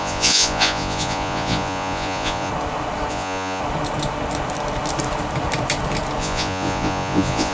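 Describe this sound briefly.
Small, faint clicks and taps of 3D-printed PETG sway bar links being snapped and pressed onto an RC car chassis.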